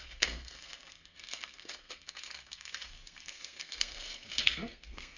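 Clear plastic bag crinkling and rustling as it is handled, with a plastic model-kit sprue inside it. The crinkling is irregular, with sharper crackles about half a second in and again near the end.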